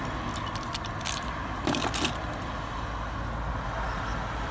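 A bunch of car keys jingles and clicks briefly about two seconds in, over a steady low background rumble.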